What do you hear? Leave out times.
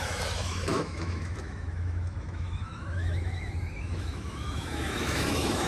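ARRMA Mojave 4S RC short course truck's brushless electric motor whining up and down in pitch as the truck speeds up and slows.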